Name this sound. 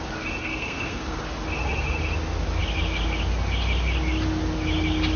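animal call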